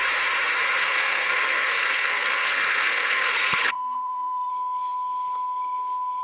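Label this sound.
test tone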